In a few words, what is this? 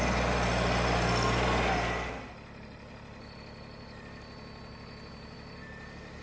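tractor engine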